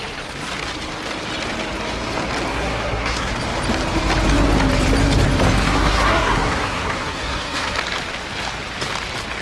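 A motor truck passing along a snowy street, its engine rumble building to its loudest about halfway through and then fading. Under it runs a faint crackle of footsteps and sled runners on snow.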